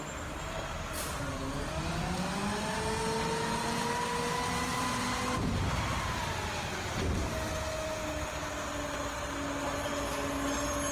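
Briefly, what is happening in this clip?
Mack diesel garbage truck manoeuvring.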